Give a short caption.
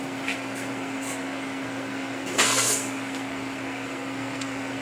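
Radial arm drill's motor running with a steady hum while the drill head is positioned over the work.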